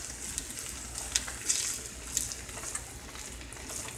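Shrimp fried rice with egg sizzling steadily in a wok, with a few light clicks.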